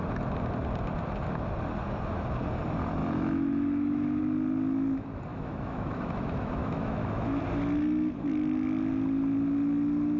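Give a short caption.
KTM SMC R supermoto's single-cylinder engine run hard at speed, revs climbing again and again, with about five short dips as the rider shifts or lifts off the throttle, over steady wind noise.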